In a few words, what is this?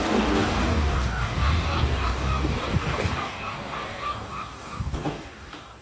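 gull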